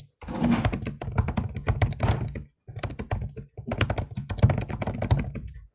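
Typing on a computer keyboard: fast keystrokes in several runs broken by short pauses.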